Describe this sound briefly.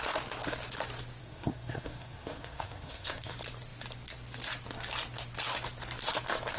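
Wrappers of 2020 Topps Heritage baseball card packs being torn open and crinkled by hand: irregular crackling rustles, with a faint steady low hum underneath.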